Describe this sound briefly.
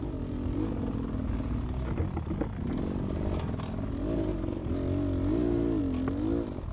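Beta Xtrainer 300's two-stroke single-cylinder engine revving up and down as the throttle is worked, the bike climbing a rocky trail under load, with a few knocks from the bike striking rocks.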